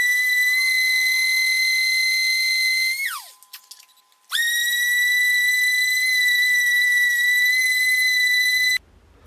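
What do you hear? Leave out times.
Small high-speed handheld rotary tool polishing an aluminum truck wheel rim, running with a steady high-pitched whine.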